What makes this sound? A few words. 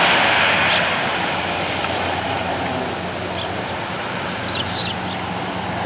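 airplane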